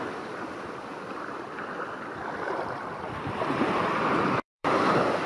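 Small sea waves washing onto a beach, swelling and fading in slow surges, with a brief break in the sound about three-quarters of the way through.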